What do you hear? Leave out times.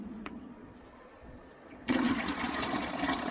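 A sharp knock.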